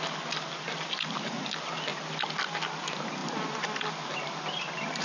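Fresh lettuce leaves crinkling and tearing in the hands, a string of soft scattered crackles and clicks, over a faint steady low buzz.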